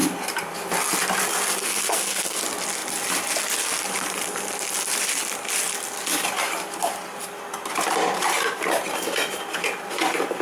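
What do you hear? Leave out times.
Hands opening a cardboard phone box and taking out its contents: cardboard flaps and tray scraping and tapping, and plastic wrapping rustling, with scattered clicks and knocks throughout.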